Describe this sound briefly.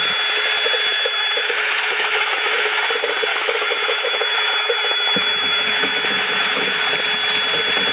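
DeWalt cordless drill running at a steady high speed, spinning a wire whisk that beats egg whites stiff in a plastic measuring jug, with a constant whine.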